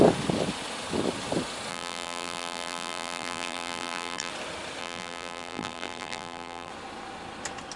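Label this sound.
car horn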